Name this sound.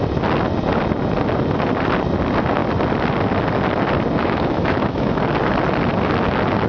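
RC airplane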